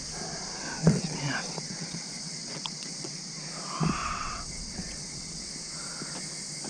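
Steady high-pitched insect chorus, with brief low murmured voices and a few faint ticks.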